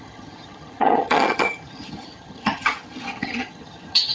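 Metal spoon clinking and tapping against a stainless steel mixing bowl: a loud cluster of clinks about a second in, a few more clinks a second or two later, and a short ringing clink near the end.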